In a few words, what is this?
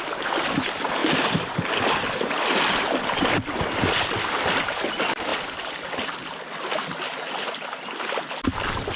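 splashing water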